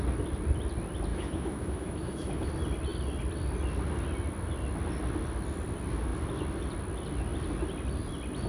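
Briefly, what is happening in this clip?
Freight train of oil tank cars rolling past, a steady low rumble, with birds chirping throughout.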